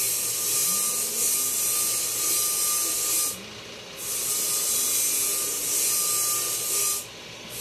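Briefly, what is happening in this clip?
Electric power tool running continuously under load with a harsh hiss and a steady whine.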